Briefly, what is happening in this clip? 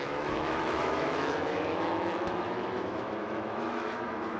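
Several MotoGP racing motorcycles' engines at high revs, accelerating. The pitch climbs and drops back again and again as they shift up through the gears.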